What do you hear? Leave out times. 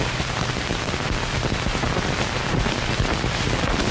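Surface noise of an old film soundtrack with no programme sound on it.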